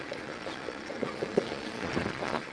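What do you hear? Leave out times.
Rally car engine and road noise heard from inside the cabin, off the power as the car brakes for a hairpin, with a few faint knocks.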